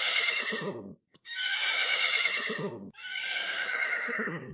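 A horse whinnying three times in a row, each call about a second and a half long and falling in pitch at its end.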